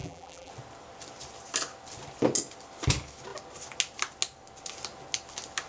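Plastic latches of an LCD panel snapping and clicking as its metal frame is pushed back into place: a string of sharp clicks, with a louder dull thump about three seconds in.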